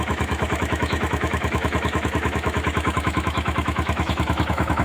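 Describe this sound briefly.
Yamaha SZ 150's single-cylinder four-stroke engine idling with a steady, even pulse while its charging voltage is measured at the battery.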